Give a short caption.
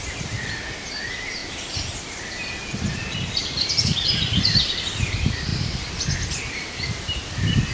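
Outdoor ambience of songbirds chirping and trilling.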